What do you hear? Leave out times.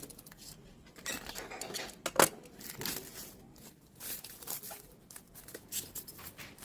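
Clear plastic shrink-wrap being slit with a box cutter and torn and peeled off a book. It crinkles in several bursts, with scattered sharp clicks and snaps.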